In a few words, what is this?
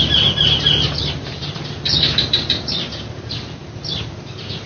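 bird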